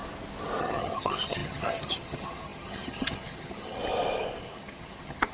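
A man's faint, indistinct voice, low and barely voiced, with a few small handling clicks and one sharper click near the end.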